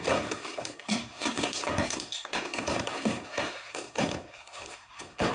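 Clear plastic clamshell blister pack being pried open by hand: a run of crackles and clicks, with a louder crack about five seconds in.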